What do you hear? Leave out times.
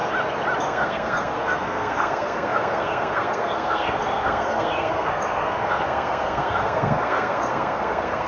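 Several wild birds calling over a steady noisy background: many short falling chirps and, at times, quick rattling runs of even notes.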